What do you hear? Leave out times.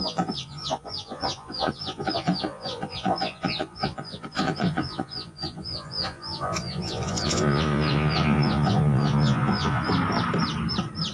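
Chickens peeping.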